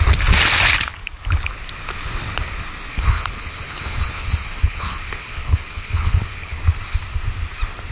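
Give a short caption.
Whitewater rapids rushing around a kayak, picked up by a helmet-mounted GoPro.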